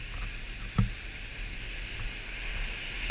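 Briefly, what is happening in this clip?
Small surf waves washing up the shore in a steady hiss.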